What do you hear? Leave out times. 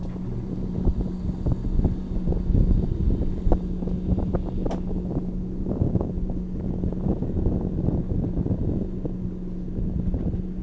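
A sailing yacht's engine running steadily at low speed while motoring, a constant hum under wind rumble on the microphone.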